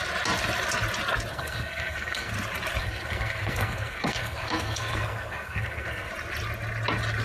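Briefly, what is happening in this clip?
A pot of green beans cooking in a stainless-steel pot, with a steady wet hiss from the pot and scattered knocks and scrapes as the beans and potato cubes are stirred in with a wooden spoon.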